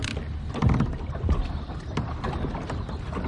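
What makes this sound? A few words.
kayak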